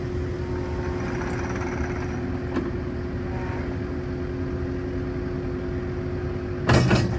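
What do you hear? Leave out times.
Takeuchi TL8 compact track loader's Kubota turbo-diesel engine running steadily while the machine drives on its rubber tracks and raises its bucket.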